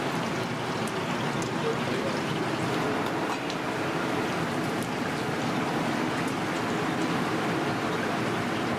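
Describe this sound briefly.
Steady sizzling of food frying in hot oil.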